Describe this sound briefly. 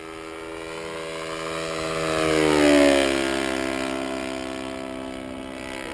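Seagull Models Extra 260 RC plane with a YS 120 glow engine on a straight pipe, turning a 16x6 propeller in flight. It makes two fly-bys.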